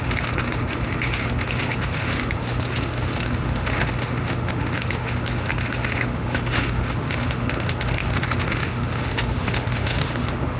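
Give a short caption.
A flat mylar foil balloon crinkling as it is unfolded and handled.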